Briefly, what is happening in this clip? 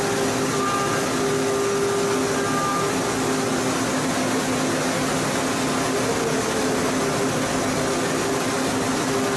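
CNC milling machine cutting a metal mold cavity with an end mill.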